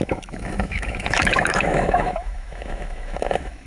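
River water splashing and gurgling as a brown trout is held in the current at the camera and released, with the loudest splash about one and a half seconds in.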